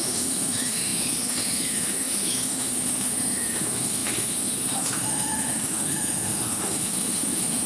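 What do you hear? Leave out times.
Steady high-pitched chirring of insects with scattered bird chirps.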